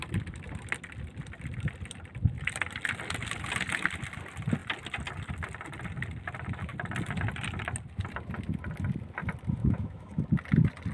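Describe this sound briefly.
Small fishing boat under way while trolling: its engine running, with wind on the microphone and water splashing along the hull.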